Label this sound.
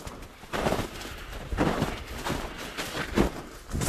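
footsteps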